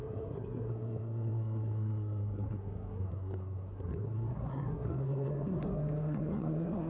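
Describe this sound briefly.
Kymco Downtown 350i scooter's single-cylinder engine through its stock exhaust, heard onboard while riding.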